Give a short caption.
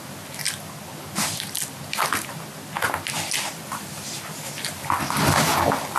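A Pomeranian eating soft, wet food close to the microphone.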